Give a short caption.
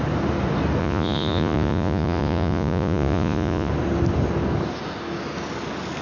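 Steady low outdoor rumble, like distant traffic or an aircraft overhead.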